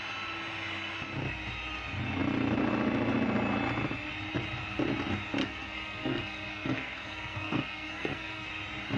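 Electric hand mixer running steadily, whipping eggs and sugar for a génoise sponge until the mixture doubles in volume and turns pale. From about halfway the beaters knock against the side of the bowl again and again.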